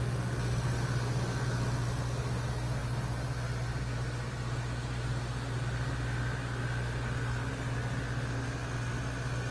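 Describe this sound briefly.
Window air conditioner compressors converted to a liquid chiller, running steadily with their fans: a constant low hum over a broad hiss. The chiller has been switched on by its thermostat and is pulling the chill box's temperature down.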